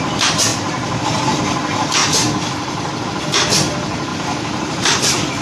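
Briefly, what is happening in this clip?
Electric chili grinder with a Hitachi motor running steadily while it grinds soaked whole chilies into paste. Sharp knocks come at irregular times, some single and some in quick runs of three to five.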